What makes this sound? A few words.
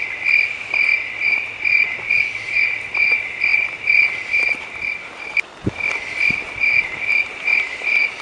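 cricket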